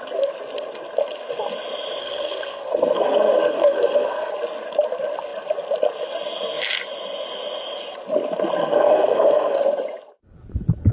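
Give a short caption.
Scuba diver breathing through a regulator underwater: a hiss on each inhale.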